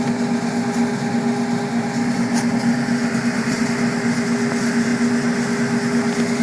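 A steady mechanical hum over a light hiss, its pitch and level unchanging.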